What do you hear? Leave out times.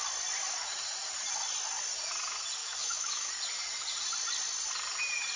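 Forest ambience of insects and birds: a steady, high insect buzz that pulses evenly.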